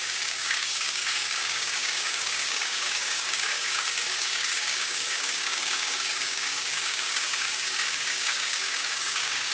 Soundscapes > Indoors
Filling a tub at Apollo Hydrotherapy Municipal Baths in Ikaria, Greece. Recorded using a Zoom H2essential recorder.